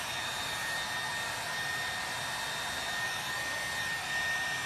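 Hair dryer blowing steadily with a thin high whine over its air noise, switched off abruptly at the very end.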